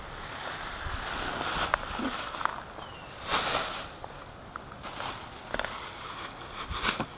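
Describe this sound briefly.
Rustling and scuffing in dry grass and weeds from someone moving and handling things close to the camera.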